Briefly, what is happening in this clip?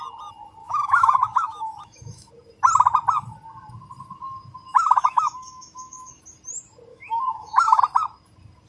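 Caged zebra dove (perkutut) cooing.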